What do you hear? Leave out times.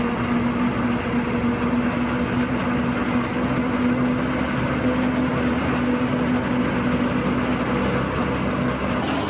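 John Deere 7500 self-propelled forage harvester running steadily under load as it chops corn, a loud engine and chopper drone with a steady tone.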